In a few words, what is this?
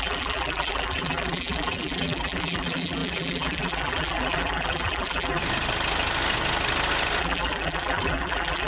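diesel engine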